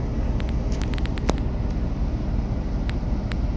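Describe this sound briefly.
Diesel engine of a semi truck idling steadily.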